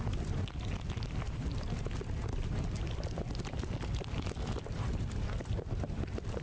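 Loud, continuous rushing noise with a heavy low rumble and many small crackles, like wind or surf: a masking sound track of the kind laid over subliminal affirmation audio.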